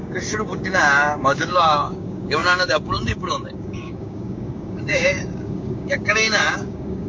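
Car cabin noise while driving: a steady low rumble of road and engine, with a man talking over it in short phrases.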